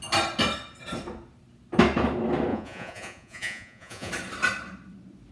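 Dishes clattering as a bowl is taken out from among other dishes: three bursts of clinks and knocks, the loudest about one and a half seconds in.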